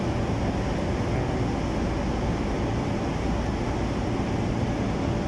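A steady, even mechanical hum with a low rumble, like a ventilation or air-conditioning unit running.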